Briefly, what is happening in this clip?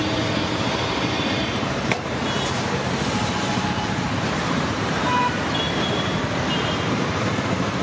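Steady roadside traffic noise with faint vehicle horn toots now and then.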